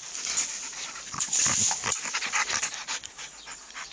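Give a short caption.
Two dogs play-wrestling, an Alaskan Malamute and a shaggy brown dog, panting and mouthing at each other.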